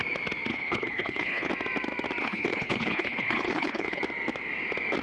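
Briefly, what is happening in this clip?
Aerial fireworks bursting in rapid succession, a dense run of crackling pops and bangs.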